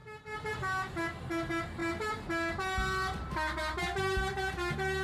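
A bus's multi-tone 'telolet' horn playing a quick tune of short, stepped notes, with a low rumble under it from about halfway.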